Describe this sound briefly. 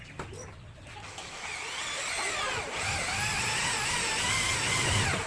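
Light handling clicks and taps.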